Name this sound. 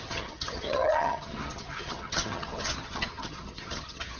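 dog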